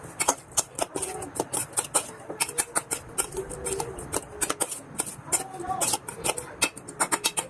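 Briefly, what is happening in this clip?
A metal spoon clicking and scraping against a stainless steel bowl as bean sprouts are tossed with sesame oil and salt: a quick, irregular run of light taps.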